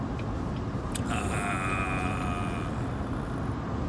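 Steady low rumble of a car heard from inside its cabin, with a faint steady whine for a couple of seconds in the middle.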